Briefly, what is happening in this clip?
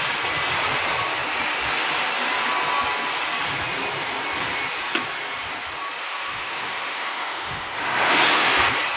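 Metal lathe turning a metal part while a cutting tool takes a cut: a steady machining hiss with a faint high whine.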